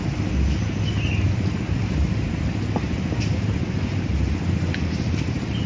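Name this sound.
insect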